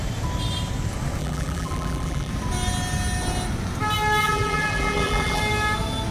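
Road traffic with car horns: a short honk about three seconds in, then a longer, louder honk from about four to six seconds, over a steady rumble of passing vehicles.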